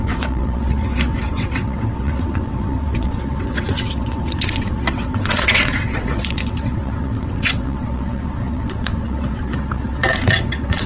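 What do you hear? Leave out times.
Small clicks, taps and scrapes of fingers and a plastic pry pick working on a smartphone's glass back and frame as the back is lifted off, with a few louder clusters of clicks, over a steady faint hum.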